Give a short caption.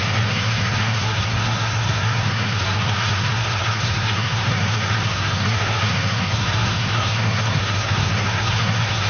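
Tractor engine running steadily as it pulls a LANZ reaper-binder cutting grain. A steady low engine hum sits under an even hiss from the binder's working parts.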